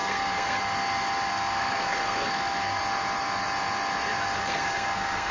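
Split air conditioner's outdoor unit running, its compressor and condenser fan making a loud, steady whir with several steady whining tones. The system has just been restarted after a refrigerant charge.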